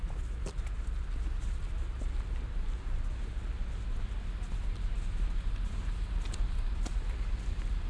traffic sound in the winter on a wet street near a traffic light
soundmap d - social ambiences and topographic field recordings
Frankfurt, Germany, 18 June 2010, ~19:00